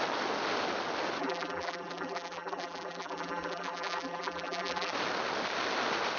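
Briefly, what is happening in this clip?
Dirt bike ridden over a gravel track, heard through a bike-mounted camera as a rushing noise of wind on the microphone and tyres on gravel, with no clear engine note.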